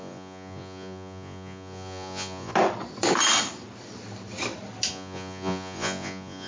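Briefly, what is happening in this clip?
Thin steel rules clinking and clattering as they are picked up, swung about and set down on a metal block and wooden board.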